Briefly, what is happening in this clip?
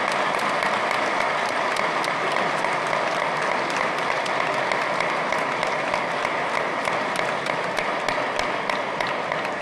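Audience applause.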